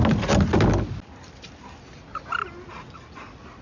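Loud scraping and rustling in a plastic window well full of dry leaves during the first second, as the toad is grabbed out of it. A few faint short chirps follow about two and a half seconds in.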